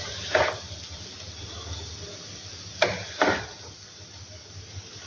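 Wooden spatula stirring and scraping cooked sev bhaji around a non-stick kadai, in a few short strokes: one about half a second in, then a sharp tap and two more strokes between two and a half and three and a half seconds in. A low steady hum runs underneath.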